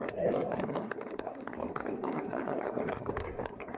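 Audience applause: many separate hand claps at an uneven pace, with a voice briefly heard near the start.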